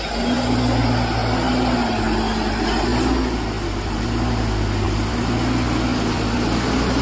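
Truck engine running steadily, its pitch wavering slightly up and down.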